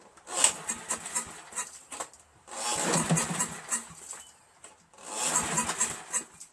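Briggs & Stratton 11 HP single-cylinder engine being cranked over with its recoil pull starter, three pulls of about a second and a half each, without firing. There is no spark, which the owner suspects is because the replacement ignition switch is set to off.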